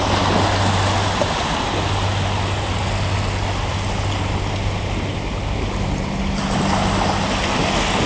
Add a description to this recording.
Quiet recording of the sea during the beginning of the low tide, in the hoopoe district of Knokke called Het Zoute.